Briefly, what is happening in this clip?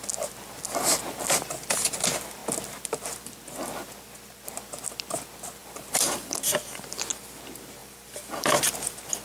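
A hand-held tool rubbed and pressed over paper glued onto a binder cover, smoothing the edges flat, giving faint, irregular scratchy strokes.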